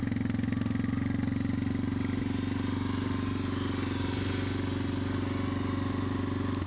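Yamaha Raptor 250 quad's single-cylinder four-stroke engine idling steadily, then shut off near the end, where the sound cuts out suddenly.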